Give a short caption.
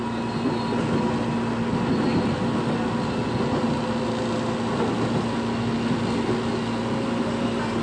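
Electric train running along the track, heard from inside the driver's cab: a steady hum and rumble with wheel clatter on the rails.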